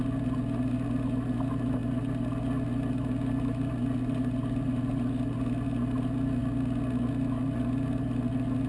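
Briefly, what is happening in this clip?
Steady, unchanging mechanical hum of aquarium pumps, picked up underwater through the camera's waterproof housing.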